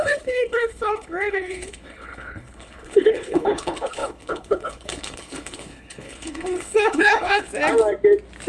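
A woman's voice in repeated wordless exclamations and drawn-out vocal sounds, with faint rustling of wrapping paper as a gift is unwrapped.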